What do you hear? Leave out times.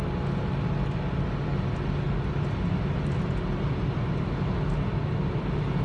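Opel Astra G's 1.7 DTI 16V turbo-diesel four-cylinder (Y17DT) under full acceleration at about 4,000 rpm and high road speed, heard inside the cabin with road and wind noise. The engine note holds steady.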